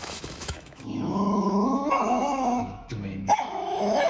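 A few faint taps as a small cardboard box is handled, then a small white dog vocalizing in long, wavering whine-like calls, in two stretches of about two seconds each with a short break between.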